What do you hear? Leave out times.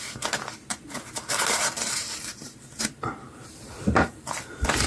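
A paper envelope being slit open with a QSP Penguin folding knife. There is faint paper rustling and tearing, broken by scattered light clicks and taps.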